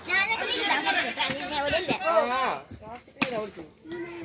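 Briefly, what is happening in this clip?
Several players' voices calling and chattering across an outdoor cricket turf, with a few sharp knocks among them.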